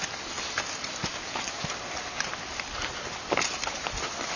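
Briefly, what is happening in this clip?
Footsteps of people walking on a dirt forest trail, an uneven patter with scattered sharp clicks and knocks.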